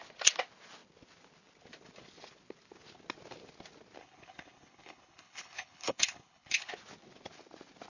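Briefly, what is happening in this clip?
Irregular small clicks, taps and rustles of stiff electrical cable being bent and fed into relay terminals in a distribution board, and of terminal screws being worked with a screwdriver.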